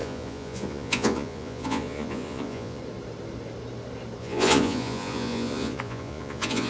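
Toshiba SD-V393SU1 DVD/VCR combo's disc tray mechanism: a few button clicks, then a knock and a small loading motor whirring in two stretches as the DVD tray slides open, ending in a clunk near the end.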